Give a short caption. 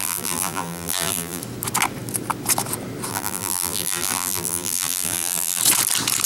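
Plastic wrapping on a Mash'ems toy capsule being torn open and crinkled by hand. Scattered clicks and rustles come first.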